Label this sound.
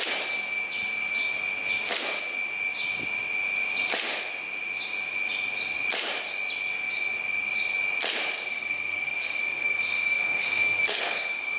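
airsoft pistol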